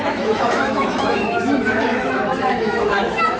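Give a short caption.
Crowd chatter: many people talking over one another at once.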